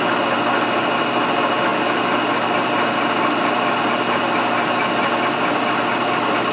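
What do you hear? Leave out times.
Milling machine running steadily as its insert face mill cuts across hot-rolled steel, facing off the surface of the part.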